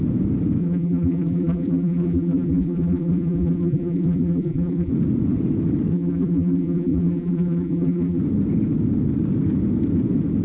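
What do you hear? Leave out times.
Steady low rumble of jet engines and rushing air inside the cabin of a Boeing 737 airliner climbing after take-off.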